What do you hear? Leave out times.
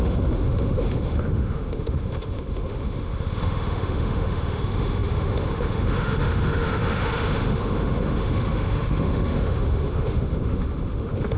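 Motorcycle running along a dirt track, its engine mixed with a dense low rumble of wind and road.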